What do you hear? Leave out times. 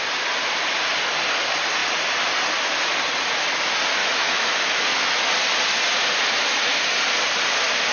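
Heavy rain pouring steadily in a thunderstorm downpour, an even, loud hiss of rain hitting the street, roofs and pavement.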